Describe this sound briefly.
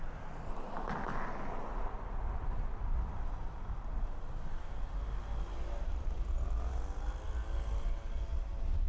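Steady low wind rumble on the microphone of a camera riding on a moving bicycle.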